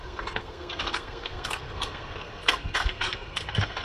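Cooking utensils clinking against cookware: an irregular run of light, sharp clicks and clinks over a low rumble.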